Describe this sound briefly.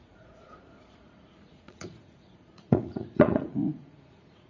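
Small tools and parts being handled on a work surface: scattered clicks and knocks.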